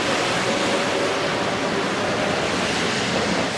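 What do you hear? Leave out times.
Street traffic on a wet road.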